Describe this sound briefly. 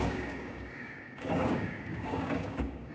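Wooden dresser drawers being pulled open and pushed shut several times, sliding and scraping in their runners.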